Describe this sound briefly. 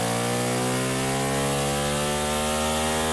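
Brough Superior SS100's air-cooled V-twin engine running, its revs climbing slowly and steadily.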